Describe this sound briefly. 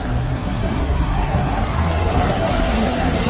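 City street traffic: cars passing one after another, their tyre and engine noise swelling and fading over a steady low rumble.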